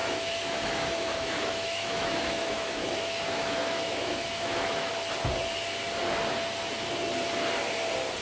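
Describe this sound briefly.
Vacuum cleaner running continuously on carpet: a steady, high motor whine over the rush of suction, with an uneven rustling as the nozzle moves over the carpet pile.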